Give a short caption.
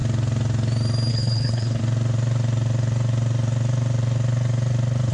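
A motorcycle-powered tricycle's engine running steadily under way, heard from inside the sidecar as a loud, even low drone.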